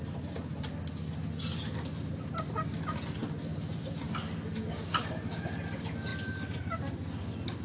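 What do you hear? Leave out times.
Fowl clucking softly: short faint calls in small clusters.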